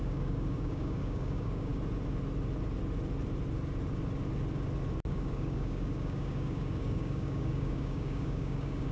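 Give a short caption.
Helicopter in flight: the engine and rotor make a steady, loud drone with a low hum that does not change.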